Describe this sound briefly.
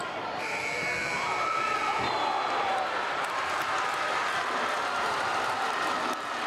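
Gym crowd noise with a basketball bouncing and sneakers squeaking on the court.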